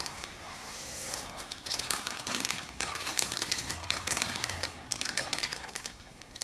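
Thin clear plastic bag crinkling and rustling in irregular crackles as hands open it.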